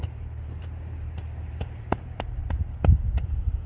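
Snow crunching in a gloved hand as a snowball is packed: a string of irregular small crackles, with a few dull thumps about three seconds in, over a low rumble of wind on the microphone.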